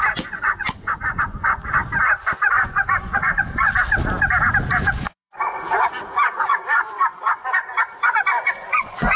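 A flock of geese honking, with many short calls overlapping. A low rumble of wind sits under the first half, and there are a few sharp clicks. The sound breaks off for an instant about halfway through, then the honking resumes.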